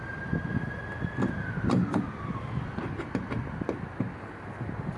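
Clicks and handling noise of a T20 Torx bit and fingers working loose trim-panel bolts, with two sharp clicks a little over one and a half seconds in. A high steady whine runs behind it and falls in pitch about one and a half seconds in.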